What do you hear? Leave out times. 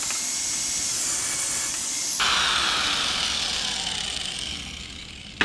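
Angle grinder with a thin cutoff wheel cutting down the nose housing of a GM starter motor.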